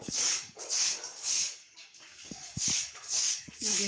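A brush sweeping a wet concrete floor, in regular swishes about two a second.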